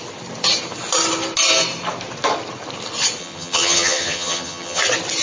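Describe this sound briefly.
A metal spatula scraping and clattering against a metal kadai as fish curry in poppy-seed gravy is stirred.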